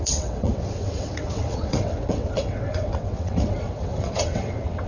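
One sharp click about a third of a second in, then a few faint scattered taps and clicks, as a toddler handles a pen around the handlebar and bicycle bell of a ride-on trike.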